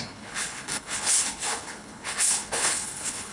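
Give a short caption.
A metal frying pan and kitchen utensils clanking and clinking in irregular sharp knocks and scrapes, as the pan is lifted off and set back on a gas hob and a thin pancake is tipped out onto a plate.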